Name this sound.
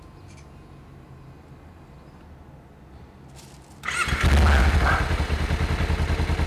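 motorcycle engine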